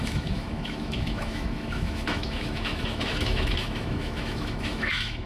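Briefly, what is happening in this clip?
Water from a hose running and splashing onto a bicycle's rear wheel and drivetrain as it is scrubbed with a sponge.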